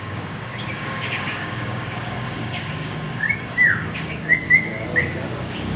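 Caged red-whiskered bulbul singing: a few faint chirps, then about two thirds of the way in a loud burst of four or five short whistled notes that swoop up and down, over a steady low hum.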